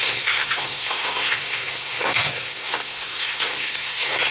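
Wooden spatula stirring and scraping crab pieces through a masala frying in a black pot, over a steady sizzle, with several short scrapes of the spatula along the pot.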